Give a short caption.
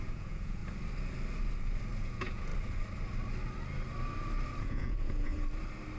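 ATV engine running under way over rough trail, revving up now and then, with the machine rattling and knocking over bumps.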